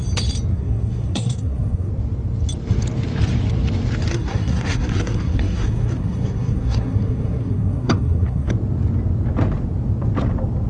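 Metal clinking and knocking as steel bars are handled, with a few ringing clinks near the start and again near the end, over a steady low rumble.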